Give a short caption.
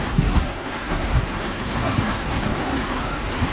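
Heavy downpour falling steadily in a rainstorm, with wind gusting on the microphone in irregular low rumbles.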